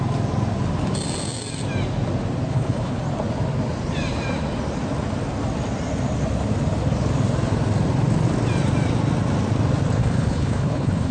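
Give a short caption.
A steady low engine rumble, with a few short, high, falling chirps over it.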